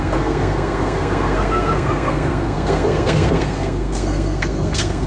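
Low-floor electric tram approaching along street-running track over a steady low rumble, with a whine that rises and falls about a second in. A loud, short noisy burst comes a little past the middle, and a few sharp clicks and brief high thin tones follow near the end.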